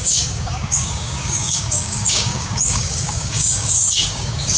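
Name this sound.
animal call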